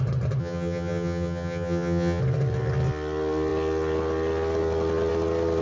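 Small outboard engine of a radio-controlled model powerboat running steadily at high speed while the boat is held at the water's edge, its note shifting slightly about three seconds in.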